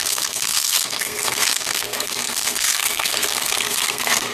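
Foil wrapper of a 2007 Spectrum baseball card pack crinkling and crackling as it is opened by hand, a dense run of sharp crackles that eases off near the end as the cards come out.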